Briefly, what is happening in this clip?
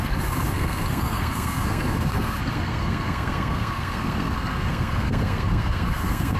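Wind buffeting the microphone.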